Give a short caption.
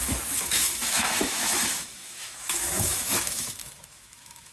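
Bubble wrap and plastic crinkling and cardboard rustling as boxed toys are handled inside a shipping carton. Later come a few sharp knocks of cardboard boxes bumping against each other.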